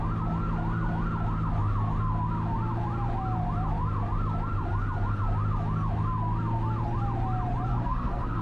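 Responding ambulance's sirens sounding two patterns at once: a slow wail rising and falling about every four seconds over a fast yelp warbling about four times a second. The vehicle's engine runs steadily underneath.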